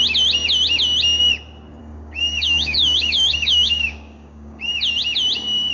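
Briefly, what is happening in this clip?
A loud warbling whistle.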